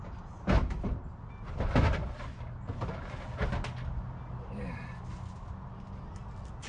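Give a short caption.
Plastic tool cases being set down and shoved about on the metal shelf of a service truck's tool compartment.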